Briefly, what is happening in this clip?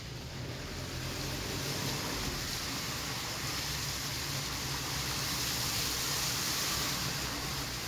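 A car moving slowly on a flooded, wet road, heard from inside the cabin: a low steady engine hum under a hiss of water.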